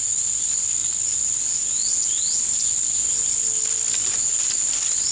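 Steady high-pitched insect drone, with a few short rising chirps over it about one and a half seconds in and again near the end.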